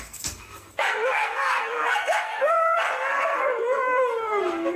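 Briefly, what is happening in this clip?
A few brief clicks.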